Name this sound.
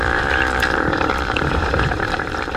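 underwater water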